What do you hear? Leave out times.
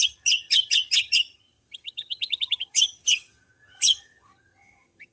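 Caged kecial kombok (cucak kombok) songbird singing: bursts of sharp, high chirps and rapid trilled phrases, separated by short pauses.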